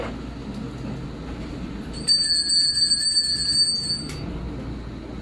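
Small altar bells shaken rapidly, a bright rattling ring that starts about two seconds in, lasts about two seconds and stops abruptly.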